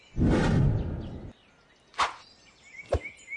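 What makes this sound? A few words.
bird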